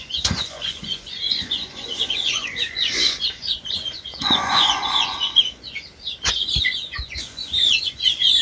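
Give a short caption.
A flock of young chickens peeping faintly and continuously, many short high calls overlapping, with an occasional lower cluck and a few sharp clicks.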